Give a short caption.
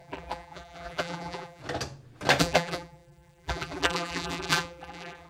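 Metal wire oven racks being slid into an oven cavity: faint metallic scrapes, rattles and clicks in short spells.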